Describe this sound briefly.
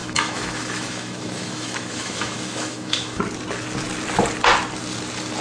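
Thin disposable plastic gloves crinkling and rustling as they are pulled on and pressed over the hands.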